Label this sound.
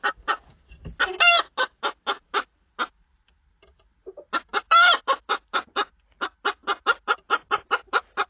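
chicken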